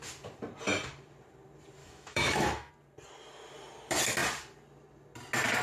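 Dishes and cutlery clattering in about five short bursts, the loudest about two seconds in, over a faint low steady hum.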